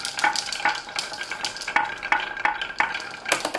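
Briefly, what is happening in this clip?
Glass marbles rolling down a wooden wave-shaped slope and clattering into a plastic basket.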